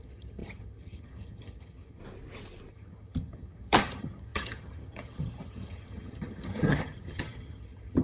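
Scattered light knocks, soft thumps and rustles of handling and play, roughly one every half second to second. The sharpest is a click about three and a half seconds in.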